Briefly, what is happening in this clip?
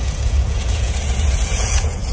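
Small electric RC crawler truck (FMS Toyota FJ45, 1/12 scale) driving over loose river rock.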